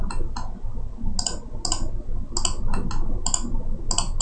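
Computer mouse buttons clicking repeatedly, many of the clicks in quick pairs.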